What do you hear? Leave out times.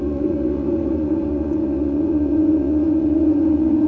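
Gongs ringing on in a long sustained hum: one steady tone slowly swells louder, with fainter higher and lower tones layered around it.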